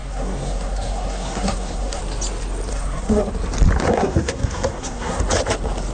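A catfish being handled out of a plastic basin of water in a cloth and onto a wooden board: a run of knocks and splashes starts about three seconds in, the loudest a dull thump just before four seconds. A cricket chirrs steadily behind it, dropping out while the knocks last.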